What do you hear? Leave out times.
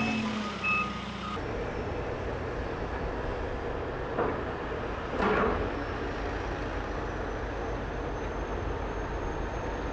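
Case 580 Super M backhoe loader's diesel engine running and changing pitch as it works its front bucket.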